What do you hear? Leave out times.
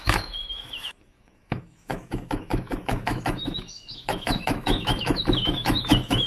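Kitchen knife chopping chili peppers and garlic on a plastic cutting board, in several bursts of fast strokes.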